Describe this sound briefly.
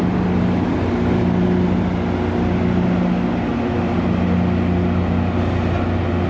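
Loram rail grinder at work: a steady diesel engine drone under the grinding noise of its stones on the rail.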